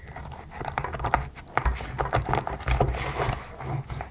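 Fingers fumbling at the zipper of a fabric pencil case: irregular scratches, taps and rustles of fabric and zipper teeth, with dull bumps of the case being handled. A short hissy rasp about three seconds in is the zipper pull sliding.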